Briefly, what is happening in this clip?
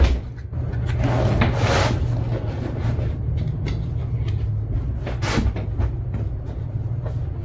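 Rustling fabric and scraping handling noises as an upholstered seat-bottom cushion's cover is worked on and the cushion turned over.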